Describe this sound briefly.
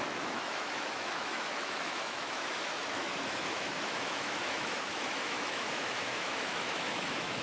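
A mountain stream running high with spring flow: a steady rush of water.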